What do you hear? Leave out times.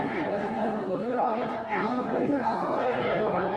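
Many students talking at once in a classroom, a steady, indistinct chatter of overlapping voices.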